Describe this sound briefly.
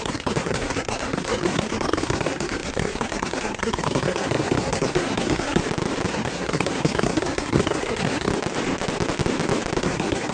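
Firecrackers going off in a dense, unbroken rapid crackle that does not let up, at a steady loud level.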